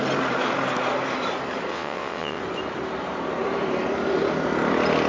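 A steady engine hum, growing louder near the end.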